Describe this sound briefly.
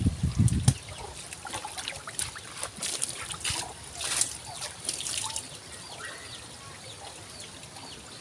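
Bath water poured from a plastic dipper, splashing over a person and onto the ground in repeated irregular bursts, with trickling and dripping between pours.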